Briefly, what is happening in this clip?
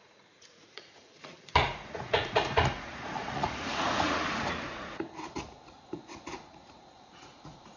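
Hand carving chisel paring a small block of wood.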